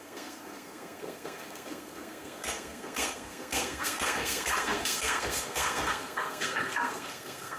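A strong earthquake shaking the room: a quick irregular series of sharp knocks and rattles, about a dozen over some three seconds, starting a little under three seconds in.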